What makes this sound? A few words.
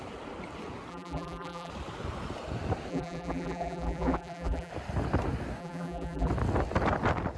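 wind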